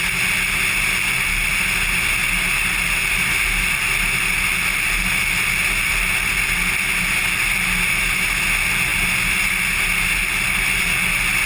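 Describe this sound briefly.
Cessna 182's piston engine and propeller running steadily, mixed with rushing air, as the plane descends on approach to land.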